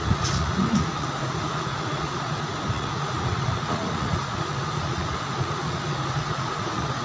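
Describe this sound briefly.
Steady background hiss and hum, like a fan or machine running.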